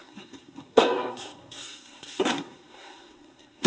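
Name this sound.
pot lid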